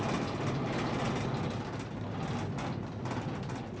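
Steady low rumble and hiss inside a moving Ngong Ping 360 gondola cabin as it travels along the cable.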